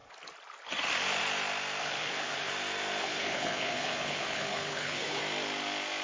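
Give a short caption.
Scattered sharp clicks and knocks over a faint trickle of water.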